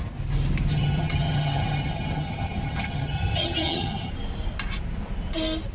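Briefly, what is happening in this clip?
Large kitchen knife chopping onion, carrot and cabbage on a stone slab.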